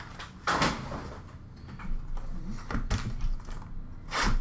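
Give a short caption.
Irregular light knocks, clicks and rustles of trading cards and their packaging being handled and set down.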